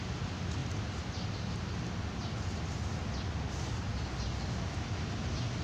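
Steady low outdoor rumble with faint, brief high chirps of small birds scattered through it.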